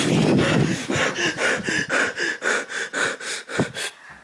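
A person breathing in quick, shaky gasps, about three or four breaths a second, the frightened breathing of someone hiding. A brief knock comes at the very start, and the breathing stops shortly before the end.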